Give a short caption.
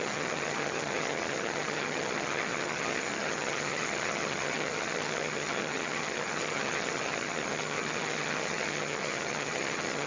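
Heavy tropical downpour: a steady, loud hiss of rain pouring onto wet pavement and puddles, with no letup.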